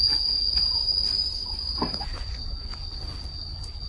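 Forest insects keeping up one steady, high-pitched drone, with a few faint clicks and rustles underneath.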